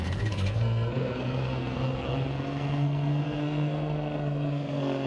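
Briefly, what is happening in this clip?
Freightliner semi truck's diesel engine working under full load, pulling a weight sled.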